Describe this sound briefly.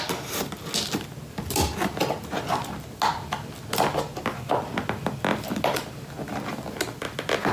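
Scissors cutting open the packing tape on a cardboard box, with irregular snips, crackles and tearing of tape and cardboard as the box is handled and opened.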